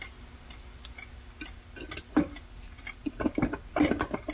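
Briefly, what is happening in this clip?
Spring-wound clockwork timer of a 1960s Duncan parking meter, ticking fast and evenly.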